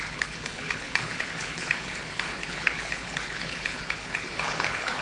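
Audience applauding: a fairly faint, even patter of clapping with single sharper claps standing out, easing off slightly near the end.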